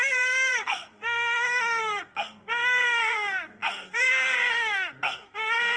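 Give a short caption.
Newborn baby crying its first cries after birth.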